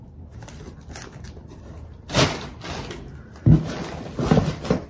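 Brown kraft-paper plant bag rustling and crinkling as it is handled, with a brief louder rustle a little past two seconds in. A single sharp thump, the loudest sound, comes about two-thirds of the way through, followed by more paper handling.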